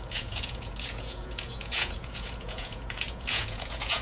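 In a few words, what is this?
foil wrapper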